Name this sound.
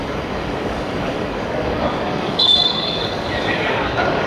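team shouting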